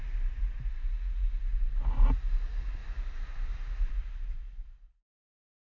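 Wind buffeting an action camera's microphone: an uneven low rumble with hiss, with one brief louder gust or knock about one and a half seconds in. The sound fades and cuts to silence about four and a half seconds in.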